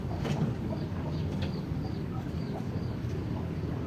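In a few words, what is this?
chicken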